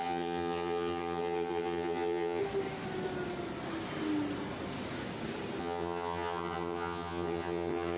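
CNC router's 9 kW air-cooled spindle whining steadily at a high pitch, over a steady rush of air and machinery. About two and a half seconds in, the whine slides down in pitch as the spindle slows, and a few seconds later a steady whine at the same high pitch is back.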